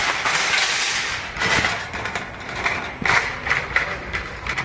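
Metal shopping cart pulled out of a nested row of carts and rolled away: a loud, clattering rattle of the wire basket and casters with many sharp clicks, starting a moment in.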